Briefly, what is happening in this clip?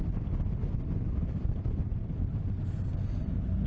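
Motorcycle riding noise at road speed: wind rushing over the microphone over the low, steady running of a Honda NC750X's parallel-twin engine.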